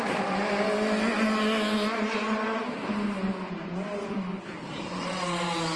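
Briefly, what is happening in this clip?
A competition car's engine being driven hard around a tight timed course, revving up and dropping back again and again through quick gear changes.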